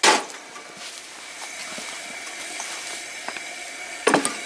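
Steady hiss of a camping gas stove's burner under a frying pan, broken by two sharp knocks of cookware, one just after the start and one about four seconds in.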